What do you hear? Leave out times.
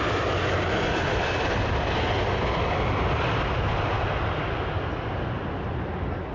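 Airbus A400M's four TP400 turboprop engines as the aircraft flies low past on its landing approach.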